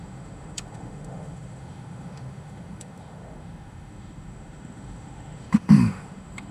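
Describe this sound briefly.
Insects chirring steadily at a high pitch in the background, with faint chewing and mouth sounds from a man eating a bird's eye chili pepper.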